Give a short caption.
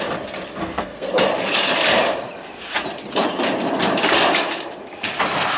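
Sheet-metal ridge cap scraping and rattling as it is slid along a metal roof and worked into place over the ridge, in repeated noisy swells with small clicks and knocks.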